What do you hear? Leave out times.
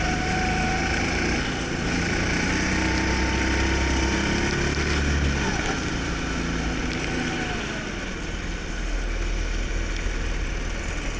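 Go-kart engine heard from the driver's seat during a lap, revving up in repeated rising sweeps and dropping back as the kart accelerates and slows for corners.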